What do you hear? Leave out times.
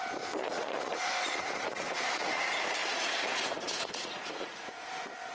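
EF210 electric freight locomotive and its train approaching and passing.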